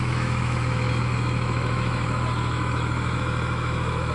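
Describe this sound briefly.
New Holland tractor's diesel engine working as the tractor drives through deep wet mud.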